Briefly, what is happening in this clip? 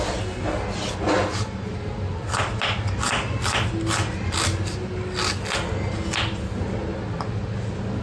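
A kitchen knife chopping fresh ginger on a wooden cutting board.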